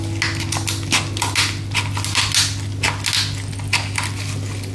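Kitchen scissors cutting through a crab leg's shell: an irregular run of sharp crunching cracks, some louder than others.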